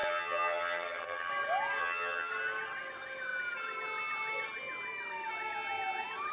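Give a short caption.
Several emergency-vehicle sirens sounding at once.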